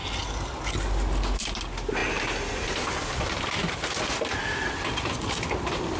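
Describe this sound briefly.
Scattered clicks, clinks and knocks of small steel engine parts being handled and lifted out of a cast engine casing by hand.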